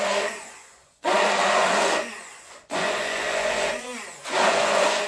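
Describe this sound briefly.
Countertop blender blending a cacao and ground-hazelnut mousse mixture. It runs in two short bursts that each wind down.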